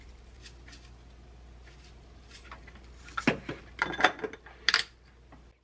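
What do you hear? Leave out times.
Kitchen prep sounds: a spoon tossing seasoned bean sprouts in a glass bowl, with clinks of spoon, glass and a stainless steel tray.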